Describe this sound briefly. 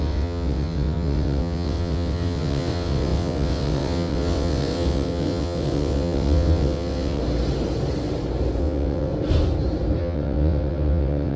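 LIRR M9 electric multiple-unit train running, heard from inside the car: a steady rumble of wheels on rail with running hiss.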